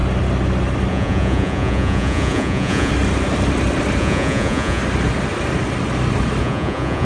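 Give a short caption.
A motor vehicle driving along a road.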